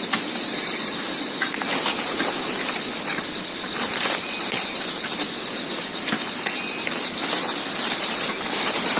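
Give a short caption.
Hands scraping soil and pulling at dry stalks and roots around a dug-out shrub: a soft scratching rustle broken by a few sharp snaps.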